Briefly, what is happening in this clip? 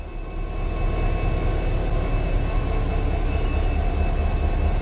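Diesel engine of a WDP4D diesel-electric locomotive (EMD 16-cylinder two-stroke) running steadily: a heavy low drone with steady whining tones over it. It dips briefly.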